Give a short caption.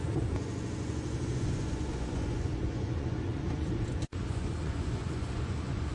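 Argo Cirebon express train heard from inside a passenger coach, running along the track with a steady low rumble.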